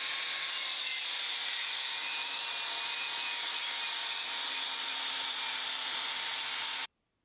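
Angle grinder running steadily as its disc grinds over the face of a welded steel letter. Its motor whine holds one even pitch under the grinding noise. It stops suddenly about seven seconds in.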